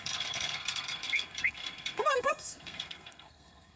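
Old iron gate swinging on its hinges: a rapid, ratcheting metal creak lasting about three and a half seconds, then stopping.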